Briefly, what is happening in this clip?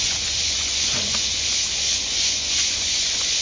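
A steady high-pitched hiss throughout.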